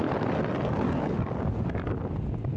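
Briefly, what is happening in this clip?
Strong, blustery wind buffeting the microphone.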